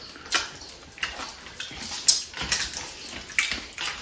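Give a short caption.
Wet eating sounds of rice and curry eaten by hand from steel plates: fingers mashing and scooping the food, and chewing.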